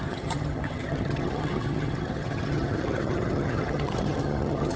Part three of soundwalk in Woodland Park for World Listening Day in Seattle Washington.